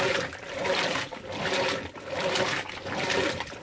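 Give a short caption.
Whirlpool Cabrio top-load washer agitating a load.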